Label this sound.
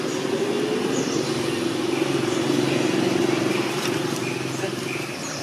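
engine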